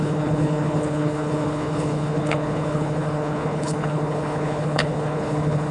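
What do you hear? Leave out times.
A steady, even hum runs throughout, likely from bench equipment. Scattered light clicks and taps sound over it as a disassembled cooling fan's plastic impeller, its frame and small tools are handled and set down on a rubber work mat.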